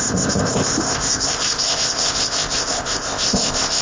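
A 52100 carbon-steel knife blade being worked back and forth on a 1000-grit waterstone in quick, even strokes, several a second, a gritty scraping rasp. The blade is grinding a small bevel on a stone used with little water.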